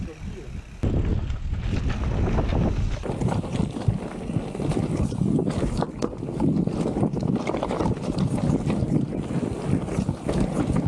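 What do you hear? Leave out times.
Enduro mountain bike, a Vitus Sommet 29, ridden fast down rocky singletrack: a constant rattle and clatter of tyres, suspension and chain over the stones, with wind buffeting the helmet camera's microphone.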